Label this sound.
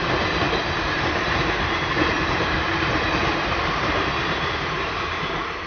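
passenger train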